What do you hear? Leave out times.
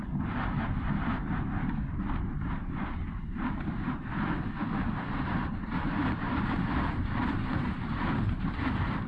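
Continuous low rumble and hiss with irregular crackles, from a river tug pushing through broken harbour ice, mixed with wind on the microphone.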